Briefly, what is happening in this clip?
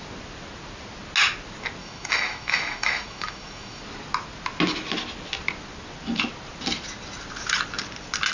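Hands handling and fitting together 3D-printed plastic clock parts and a quartz clock movement: scattered light clicks, taps and clatters of plastic on plastic.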